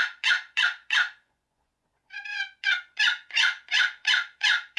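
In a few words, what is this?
turkey call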